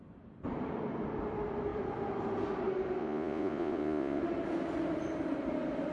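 Saint Petersburg metro train in the station: loud rumble of the train with a whine that slowly falls in pitch as it slows. The sound cuts in suddenly about half a second in.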